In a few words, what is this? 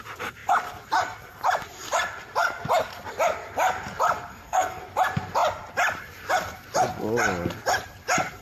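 dog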